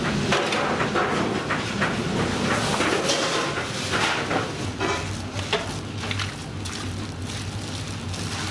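Commercial kitchen handling noise: metal trays and utensils clattering and knocking in quick, irregular clicks over a steady hiss.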